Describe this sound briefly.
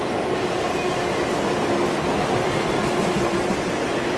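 Empty autorack freight cars of a CSX train rolling past at speed: a steady rumble and rattle of steel wheels on the rails.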